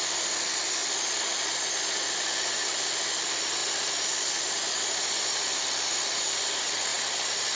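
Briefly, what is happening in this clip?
Dumore toolpost grinder running at speed, its abrasive wheel grinding the 60-degree point of a steel lathe center turning in reverse on the lathe, mixed with a vacuum cleaner drawing off the grinding dust.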